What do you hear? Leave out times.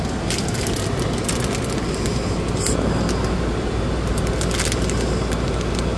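Clear plastic bag of diamond-painting drills crinkling faintly as it is handled, with a few short crackles over a low steady background hum.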